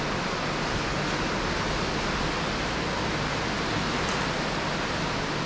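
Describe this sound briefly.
Ocean surf and wind: a loud, steady, even rushing noise, with a low steady hum underneath.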